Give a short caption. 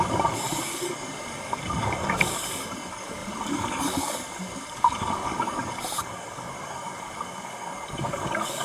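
Diver breathing through a scuba regulator underwater.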